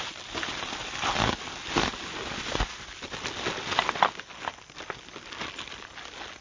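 Plastic bubble wrap crinkling and rustling as wrapped table frame parts are handled and unwrapped, with a few knocks as the parts bump together.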